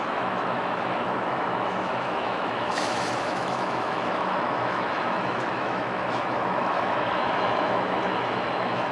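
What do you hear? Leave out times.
Mallard ducks quacking.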